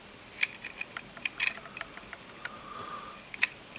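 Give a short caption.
Scattered light clicks and taps from small objects being handled, a dozen or so irregular strikes.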